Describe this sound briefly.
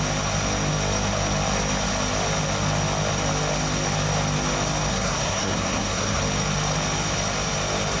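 De Havilland Canada DHC-6 Twin Otter's two PT6A turboprop engines running at taxi power: a steady propeller drone under a thin, high turbine whine.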